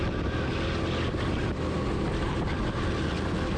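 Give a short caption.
Onboard sound of a racing kart at speed: its engine runs continuously, the note rising and falling, under heavy wind noise on the microphone.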